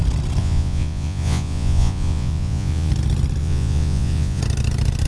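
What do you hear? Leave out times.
Harley-Davidson V-twin motorcycle engine starting up.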